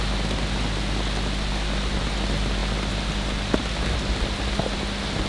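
Steady rain falling, with a low steady hum beneath it and a couple of faint ticks about three and a half and four and a half seconds in.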